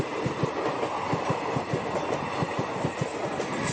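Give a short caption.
A passenger train passing close by on the track: the coaches run past with a rapid clickety-clack of wheels over the rail joints and a steady high whine from the wheels.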